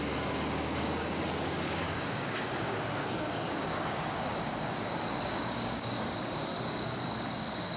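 Škoda 10T1 streetcar approaching a stop, its rolling noise steady. A high, steady whine comes in about three seconds in and grows louder as the car nears. A low hum in the first two seconds stops.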